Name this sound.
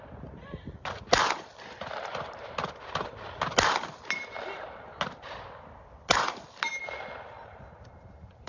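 shotgun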